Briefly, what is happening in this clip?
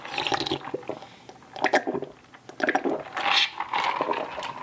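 A person drinking from a foam cup: a run of irregular gulps, slurps and swallows close to the microphone.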